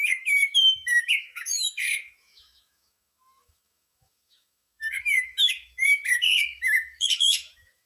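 A thrush singing two phrases with a pause of nearly three seconds between them. Each phrase is a run of clear whistled notes mixed with high, squeaky twitters.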